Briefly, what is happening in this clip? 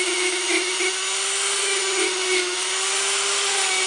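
Handheld rotary tool with a sanding drum running at high speed and grinding the rubber of a snooker table pocket cushion: a steady motor whine over a rasping sanding hiss. The whine dips in pitch now and then as the drum is pressed harder into the rubber.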